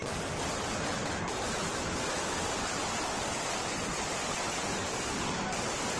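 Loud, steady rushing crackle of many firecrackers going off at once, the kind packed inside a burning Dussehra effigy.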